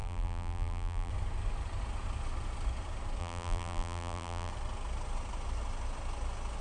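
Car engine running, a steady low rumble heard from inside the cabin.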